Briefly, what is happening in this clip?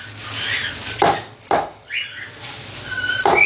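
A utensil scraping and knocking in a plastic basin of thick homemade soap paste.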